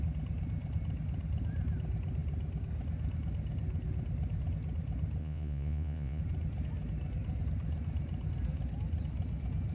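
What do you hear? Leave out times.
An engine running steadily: a deep, even rumble that holds at the same level throughout.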